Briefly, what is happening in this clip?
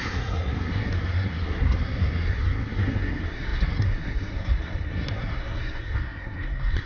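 Wind buffeting the microphone of a camera carried by a skier going downhill, a steady low rumble with the hiss of skis sliding over the snow.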